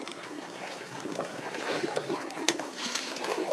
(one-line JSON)
{"title": "Walking Holme Rocks and Ducks", "date": "2011-04-19 13:36:00", "description": "A parabolic recording across the water. Ducks swimming, waves and a family throwing progressively larger stones, rocks and bricks into the water.", "latitude": "53.56", "longitude": "-1.84", "altitude": "247", "timezone": "Europe/London"}